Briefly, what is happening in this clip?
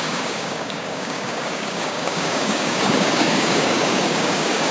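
Sea surf breaking on a sandy shore: a steady wash of noise that swells and eases several times as waves come in.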